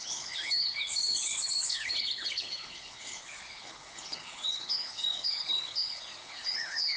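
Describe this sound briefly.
Birds chirping in the background, one repeating a short high chirp over and over at an even pace, with other scattered calls mixed in, over a faint steady hiss.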